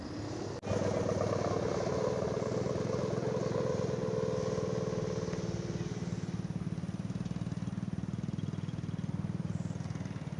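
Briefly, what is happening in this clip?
Wind buffeting the microphone.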